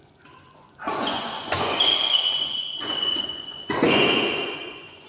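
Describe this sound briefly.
Badminton rally.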